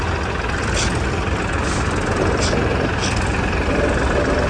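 Massey Ferguson tractor's diesel engine running steadily at road speed, with other tractors close by. A few short hisses come about one, two, and three seconds in.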